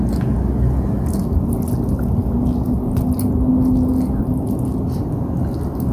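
Close-up open-mouthed chewing of chicken biryani, with many short wet lip-smacking clicks.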